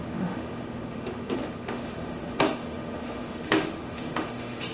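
A handful of short, sharp metallic clicks about a second apart, the loudest about two and a half seconds in: a screwdriver and small screws knocking against a metal motherboard tray as the board is screwed down.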